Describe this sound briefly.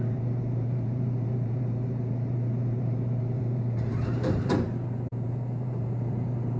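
Glass-front drinks vending machine humming steadily while its delivery lift carries a can of Coca-Cola.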